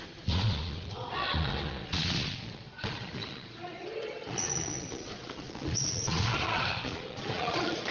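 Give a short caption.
A volleyball struck by players' hands and forearms during a rally in a gym: three sharp slaps.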